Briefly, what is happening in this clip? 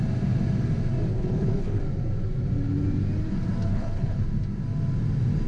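Caterpillar 973C track loader's diesel engine working under load, heard from inside the cab as a loud, steady rumble.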